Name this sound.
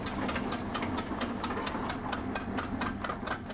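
chaff cutter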